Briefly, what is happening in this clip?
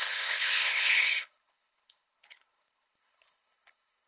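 Vertical milling machine cutting a steel flat bar.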